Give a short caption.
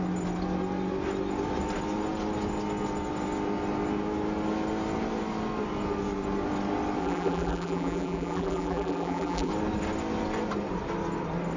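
Fiat Seicento Sporting Abarth rally car's four-cylinder engine running hard at high revs, its pitch rising and falling through gear changes and lifts.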